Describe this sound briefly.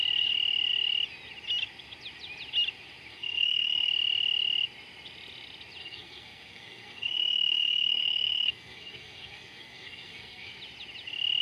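Insects trilling at dusk.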